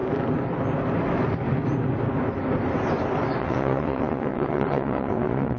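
Jet engines of four F/A-18 Hornets flying overhead in diamond formation, a loud, steady rumble.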